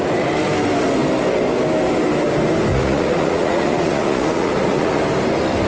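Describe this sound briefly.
Engines of several small cars and a motorcycle running at speed around the vertical wooden wall of a well-of-death drum: a loud, steady drone with several engine notes wavering over one another.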